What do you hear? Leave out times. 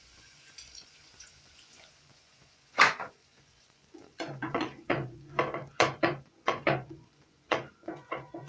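A spatula stirring a chicken and broccoli stir-fry in a non-stick frying pan: irregular scrapes and knocks of the spatula against the pan.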